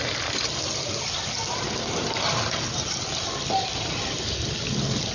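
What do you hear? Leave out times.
Hot tinda curry faintly sizzling in a clay pot, with a few light clicks of a steel slotted spoon scooping it out.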